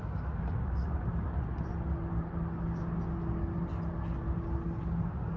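Steady low rumble and hum inside the Portland Aerial Tram cabin as it runs along its cables. A second, higher hum joins for a few seconds midway.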